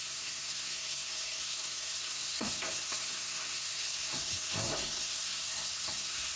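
Diced pancetta sizzling steadily as it fries in hot avocado oil in a nonstick pan. A utensil stirring it makes a few short scrapes about two and a half and four and a half seconds in, and there is a sharp tap near the end.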